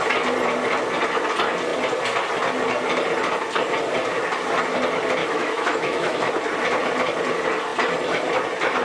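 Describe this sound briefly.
Metal shaper running, its ram stroking back and forth as the cutting tool planes a cast-iron part.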